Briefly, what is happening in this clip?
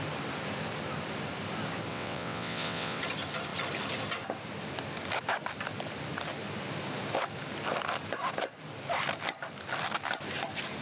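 Steady hiss of a wood fire in a fire pit under cooking sounds.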